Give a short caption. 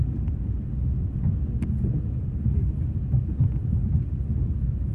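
Moving train heard from on board: a steady low rumble with scattered sharp clicks and knocks from the running gear.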